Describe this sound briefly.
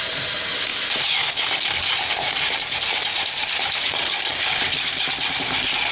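Plastic cup of fluid geopolymer resin rattling on a running IKA Vibrax VXR vibrating shaker while a spatula stirs and scrapes inside it: a faint, fine patter of small ticks and scrapes.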